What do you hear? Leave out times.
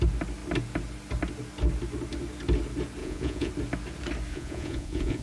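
Small irregular clicks and scratches from an adjusting tool twisting a preset potentiometer back and forth on a CB radio circuit board, to clean a preset that has stopped working. A low steady hum runs beneath.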